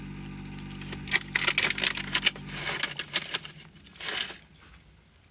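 A steady low machine hum that cuts off about two and a half seconds in. A quick run of sharp clicks and rustles overlaps it, followed by one short rustle.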